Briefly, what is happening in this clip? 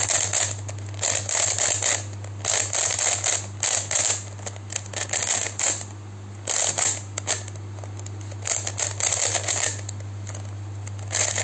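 Plastic 3x3 speed cube being turned by hand.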